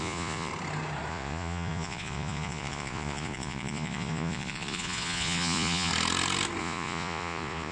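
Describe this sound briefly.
Swaraj tractor diesel engine running loud at steady high revs.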